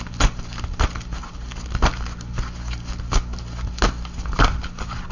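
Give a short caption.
A deck of tarot cards being shuffled by hand.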